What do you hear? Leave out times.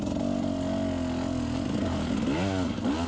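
Off-road motorcycle engine heard close from the rider's own bike, its pitch rising and falling over and over as the throttle is opened and closed.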